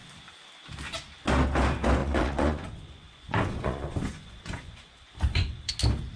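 Footsteps and thuds on the rusted sheet-metal floor and panels of an abandoned bus, the metal clanking and rumbling underfoot in irregular knocks. The loudest stretch comes about a second in.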